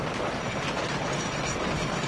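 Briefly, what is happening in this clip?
Narrow-gauge Cumbres & Toltec passenger coaches rolling past, their wheels clicking and clattering over the rail joints, with a faint high wheel squeal now and then.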